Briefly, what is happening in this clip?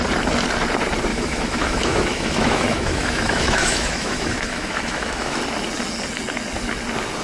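Mountain bike descending a dirt singletrack: steady wind rush on the handlebar-mounted microphone over the tyres rolling on dirt and the bike rattling.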